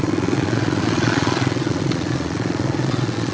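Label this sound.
vehicle engine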